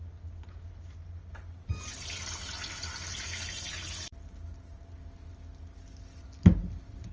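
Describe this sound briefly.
Water from a kitchen tap splashing into a stainless-steel bowl of frozen shrimp.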